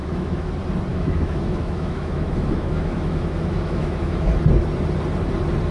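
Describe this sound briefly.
Canal boat's inboard engine running steadily at low cruising speed.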